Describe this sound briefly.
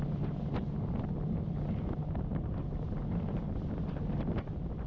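Boat motor running steadily under way, a constant low drone, with wind buffeting the microphone and frequent short knocks through it.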